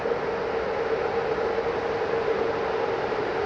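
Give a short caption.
Locomotive running as its passenger train draws slowly in, a steady hum that grows gradually louder.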